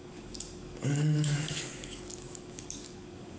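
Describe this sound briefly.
Light metal clicks and taps of a small steel gear puller's jaws and a socket being handled and fitted together.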